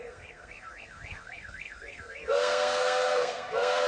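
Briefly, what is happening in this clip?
Steam locomotive whistle blowing.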